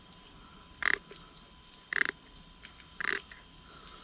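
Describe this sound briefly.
Scissors snipping through the small bones of a flounder fillet.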